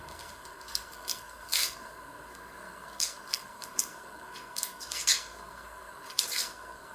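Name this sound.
onion skin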